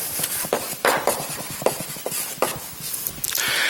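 Chalk writing on a blackboard: a faint string of short taps and scrapes as a couple of words are written.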